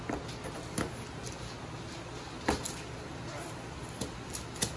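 Knife chopping through candy on a cutting board: a handful of sharp knocks at uneven intervals, over a steady low hum.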